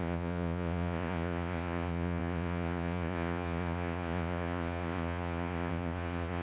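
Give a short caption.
Steady indoor roller-hockey rink room noise: a low hum under an even hiss, with distant play too faint to pick out.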